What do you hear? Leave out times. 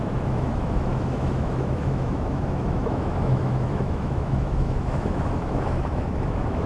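Wind buffeting the microphone over waves and surf.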